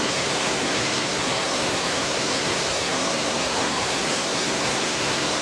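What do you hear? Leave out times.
Shiraito Falls: a steady, loud rush of falling water pouring into its pool, even and unbroken throughout.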